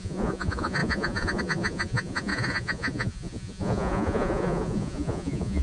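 A rapid run of duck quacks, about six a second, lasting close to three seconds, followed by wind noise on the microphone.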